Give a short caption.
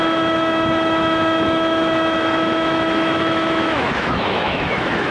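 Onboard sound of a foam RC plane's electric motor and propeller.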